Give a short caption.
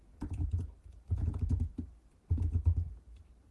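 Computer keyboard typing: runs of quick key clicks as a terminal command is typed.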